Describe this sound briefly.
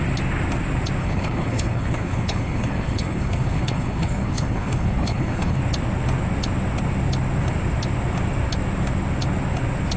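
A steady low rumble.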